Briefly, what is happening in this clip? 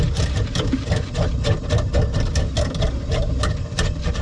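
Power drain-cleaning machine running with its cable spinning in the kitchen sink drain line, a steady motor hum under constant clicking and rattling, as it works through a greasy clog.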